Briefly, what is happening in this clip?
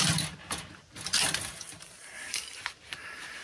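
A handful of sharp clicks and clacks, irregularly spaced, with a couple of duller knocks, from a hand tool working on the sheet-metal chassis of a telephone media gateway being taken apart.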